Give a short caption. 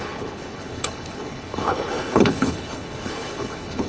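Hands fitting a plastic fuel-line quick connector onto the top of a fuel pump module: scattered small clicks and knocks.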